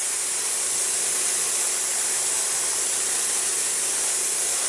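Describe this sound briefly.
Pressure washer jet spraying: a loud, steady hiss with a steady hum from the pump underneath.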